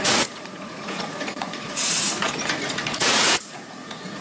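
Automatic gold chain-making machine running, its mechanism clicking rapidly as it forms links. Three short, loud hisses break in: one right at the start, one about two seconds in and one just past three seconds.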